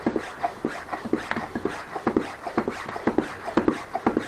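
Bicycle pump being worked quickly to inflate a bicycle tyre, with a short puff of air on each stroke, about three strokes a second.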